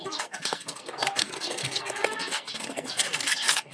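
Steel trowels scraping and tapping on bricks and wet mortar in quick, irregular strokes, with a bird calling briefly a couple of times.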